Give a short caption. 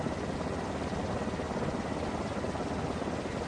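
Steady aircraft engine noise, a dense continuous rush with a faint high whine held throughout.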